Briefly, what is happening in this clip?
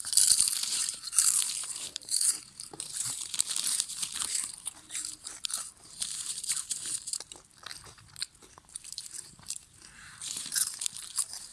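Lay's potato chips crunching and crackling in bursts, high-pitched and crisp, with short quieter gaps between bursts.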